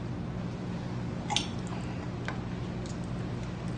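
A steady low hum, with one light click about one and a half seconds in and a fainter tick about a second later.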